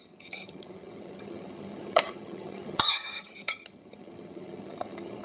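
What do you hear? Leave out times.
A spoon clinking and scraping against a stainless skillet and a metal muffin tin as sautéed vegetables are scooped out and dropped into the tin's cups.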